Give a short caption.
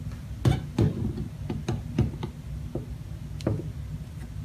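Irregular clicks and knocks of an 18-55 mm kit lens being handled and pressed against a Canon DSLR body's lens mount, in fumbling attempts to fit it before it has seated.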